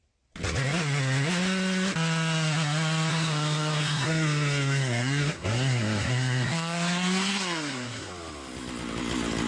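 Chainsaw on an Alaskan chainsaw mill ripping lengthwise through an ash log at full throttle, its pitch dipping briefly a few times under load. Near the end the throttle is let off and the engine winds down in pitch.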